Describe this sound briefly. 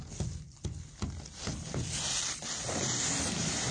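Ice from frozen spray being chipped and scraped off an aluminum boat: a string of irregular sharp knocks.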